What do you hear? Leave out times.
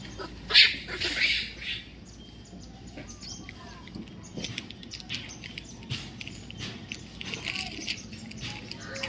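Outdoor ambience of birds chirping.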